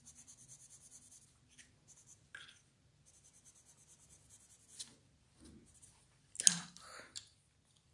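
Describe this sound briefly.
Coloured pencil shading on paper: runs of quick back-and-forth scratchy strokes that stop and start.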